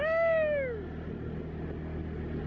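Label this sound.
ATV engine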